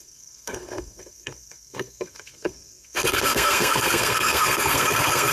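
A few light clicks of parts being handled, then a power drill-driver runs steadily for about three seconds, turning the licence-plate bolt.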